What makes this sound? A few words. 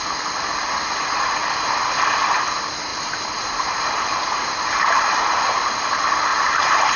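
sea waves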